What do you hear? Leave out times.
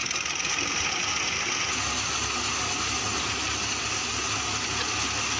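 Tractor-driven wheat thresher running steadily under load as dry wheat stalks are fed in, its drum and fans mixed with the tractor's engine in a continuous machine noise.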